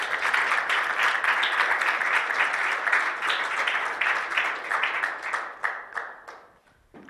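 Audience applauding: dense clapping that thins out and dies away about five and a half to six and a half seconds in.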